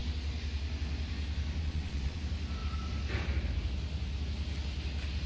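Steady low rumble of a running engine or machine, with one short knock about three and a half seconds in.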